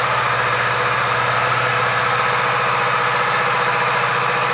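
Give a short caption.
Kawasaki Vulcan S motorcycle's 649 cc parallel-twin engine started after a couple of clicks.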